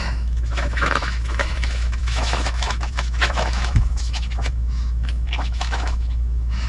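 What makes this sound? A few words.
plastic bag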